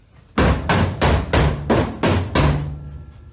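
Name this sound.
hammer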